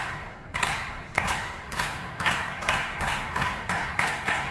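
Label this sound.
clapping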